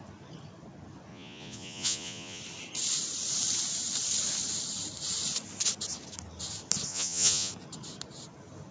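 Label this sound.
cat fur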